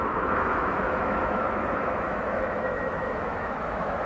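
Airbus A319-132's two IAE V2500 turbofan engines at takeoff power as the airliner rotates and lifts off: a loud, steady engine noise with faint steady whining tones over it.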